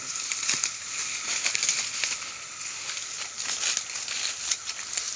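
Irregular rustling and crinkling with scattered small crackling clicks, and one sharper click near the end.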